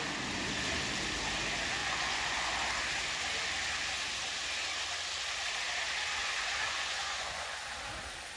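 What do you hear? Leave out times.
Small rocky mountain stream running over boulders: a steady rushing hiss of flowing water.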